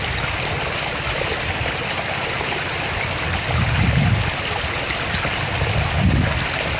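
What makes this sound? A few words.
river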